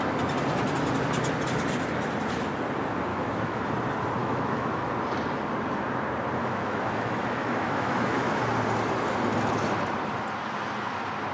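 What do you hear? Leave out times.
Continuous rolling rumble and clatter of a double-stack container freight train crossing a steel girder bridge, mixed with cars driving past on the street below.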